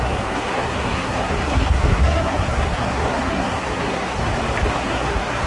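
Shallow stream water running steadily over rocks, with an uneven low rumble underneath and a short knock near the end.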